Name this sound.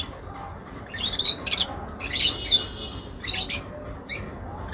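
cockatiel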